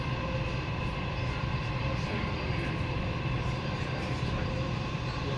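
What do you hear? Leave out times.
Dubai Metro train running at speed on an elevated track, heard from inside the carriage.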